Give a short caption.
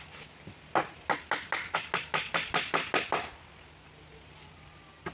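Steel hammer driving nails into a wooden boat plank.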